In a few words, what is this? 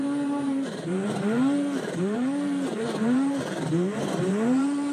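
snowmobile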